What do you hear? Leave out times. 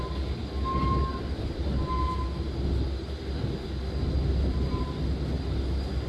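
Gornergratbahn electric rack-railway train running, a steady low rumble with several short high squeals from the wheels as it takes a curve.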